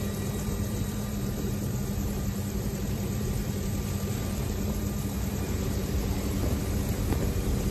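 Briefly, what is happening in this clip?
Tour helicopter's turbine and rotor running steadily from inside the open, doors-off cabin, with wind rushing past the microphone as it climbs away after takeoff. A steady low hum with a few fixed higher tones sits over the rotor rumble, growing slightly louder during the climb.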